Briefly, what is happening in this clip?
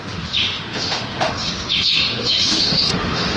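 Small birds chirping: a scattered series of short, high, falling chirps.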